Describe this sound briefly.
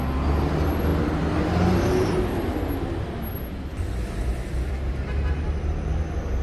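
Road traffic noise on a busy city street: vehicle engines running and passing as a low, continuous rumble.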